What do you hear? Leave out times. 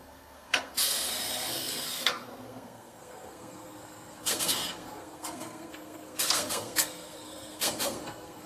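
Automatic paper tube recutting machine running.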